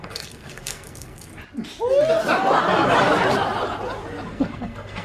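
Breathy laughter: a short rising vocal sound about one and a half seconds in, then laughing that swells and fades away.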